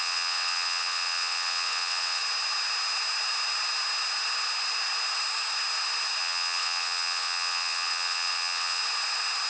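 CO2 laser cutter running while it cuts acrylic sheet, played back sped up: a steady high-pitched whir with several steady whining tones and no low rumble.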